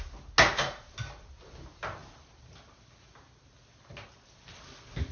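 Knocks and clacks of parts being handled as the top is taken off the Hyla vacuum's water basin, the loudest about half a second in, then a quiet stretch before a few more near the end.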